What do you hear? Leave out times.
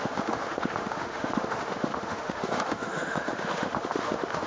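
Hoofbeats of a ridden horse moving along a grass track, a dense run of dull knocks close to the microphone over a steady rushing noise.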